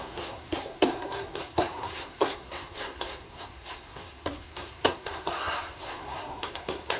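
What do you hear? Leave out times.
Semogue 830 boar-bristle shaving brush painting lather onto a stubbled face: faint, irregular scratchy swishes and small clicks of bristles dragging over whiskers.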